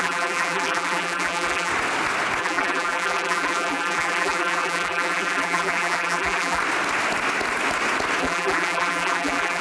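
A roomful of people applauding steadily after a speech: many hands clapping, sustained without a break.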